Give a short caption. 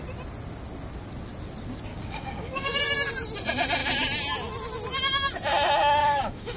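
Young goat kids bleating.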